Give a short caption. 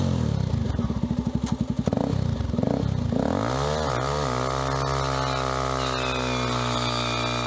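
Irbis (Shineray) Z1 250's single-cylinder engine being revved in short throttle blips while the bike stands.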